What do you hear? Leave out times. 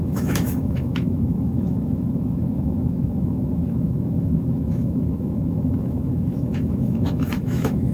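Steady low background hum of a small room.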